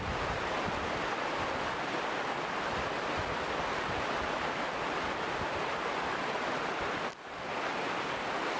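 Steady rushing of flowing cave-river water, with wind buffeting the microphone underneath. The noise dips sharply for a moment about seven seconds in.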